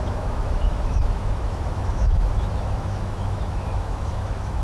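Uneven low rumble of wind on the microphone, swelling in gusts about one and two seconds in, with a few faint bird chirps.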